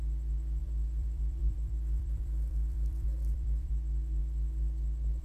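Steady low electrical hum, a mains hum picked up by the recording microphone, with a faint click near the end.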